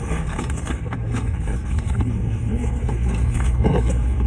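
Chewing a sandwich, with soft mouth sounds and faint rustles of its paper wrapper, over a steady low hum in a car's cabin.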